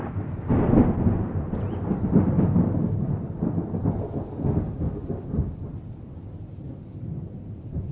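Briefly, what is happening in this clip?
Close thunder: a sudden loud crack.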